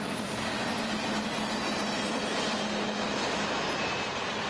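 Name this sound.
freight train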